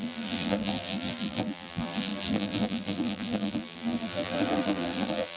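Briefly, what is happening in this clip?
Hand-worked strip of wooden belt pieces being rubbed and scraped.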